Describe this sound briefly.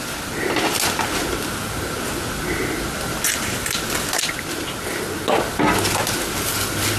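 Scissors snipping sheer ribbon.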